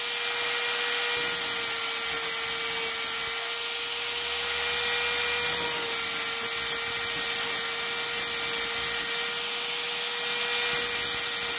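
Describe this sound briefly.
Die grinder with a small abrasive disc running with a steady whine while grinding metal, re-cutting the worn spline teeth on a motorcycle engine's sprocket shaft.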